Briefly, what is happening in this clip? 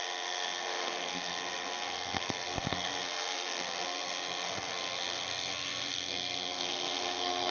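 AC TIG welding arc on aluminum, a steady high buzz with scattered crackles.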